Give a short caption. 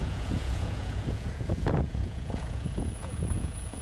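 Vehicle driving along a road.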